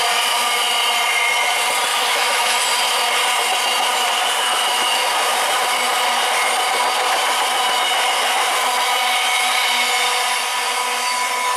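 Rake of bogie tank wagons behind a Colas Rail Class 70 diesel rolling past on the rails, a steady rushing rumble with a high ringing whine over it. It fades as the train draws away near the end.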